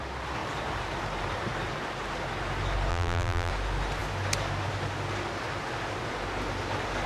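Steady even hiss, with one sharp click about four and a half seconds in.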